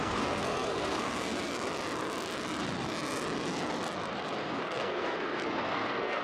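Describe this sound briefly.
Lockheed Martin F-35A fighter's single afterburning turbofan jet engine, a loud, steady roar as the jet flies a hard banking turn and low pass overhead.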